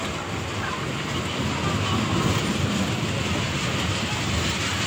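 Small fairground dragon-train ride running past on its narrow rails, loudest about two to three seconds in as the cars go by.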